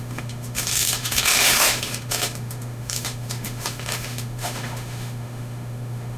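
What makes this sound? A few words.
plastic wrapper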